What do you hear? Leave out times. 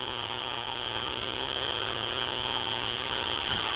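Rebuilt Mazdaspeed Protege turbocharged 2.0-litre four-cylinder engine idling steadily, with its number one cylinder's plug wire pulled to check for a rod knock behind a rattling the owner hears when it is given gas.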